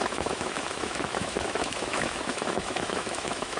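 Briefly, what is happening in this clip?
Steady rain falling, a dense patter of small drops.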